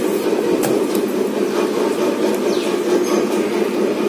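A steady low drone from a running appliance, with a few light clicks in the first second or so.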